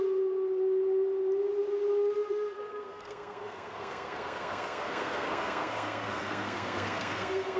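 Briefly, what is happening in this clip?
Steam locomotive whistle sounding repeated long blasts of two or more notes together, bending slightly in pitch as each blast starts and stops.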